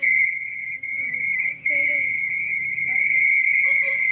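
A steady, loud high-pitched whistling tone with fainter higher overtones, dipping briefly a couple of times.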